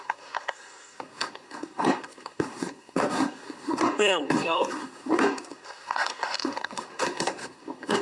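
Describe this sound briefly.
Boxed window blinds being unpacked: heavy scissors snipping through plastic packing straps, with cardboard scraping and plastic wrap crinkling in irregular bursts of clicks and rustles.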